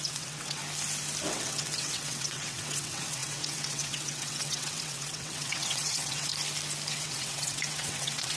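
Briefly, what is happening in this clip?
Moong dal pakoras deep-frying in oil over low heat: a steady sizzle dotted with small crackles, over a constant low hum.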